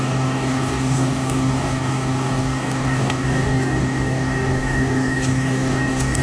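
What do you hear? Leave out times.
ZVS flyback driver running with a steady electrical hum, under the faint hiss and crackle of high-voltage discharge through the hot bulb glass, with a few sharp snaps.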